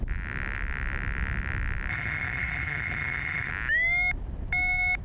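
Wind rushing over the microphone in flight, with a paragliding variometer sounding: a steady buzz at first, then about four seconds in a rising chirp followed by short, evenly spaced beeps a little under a second apart, the vario's signal of climbing in lift.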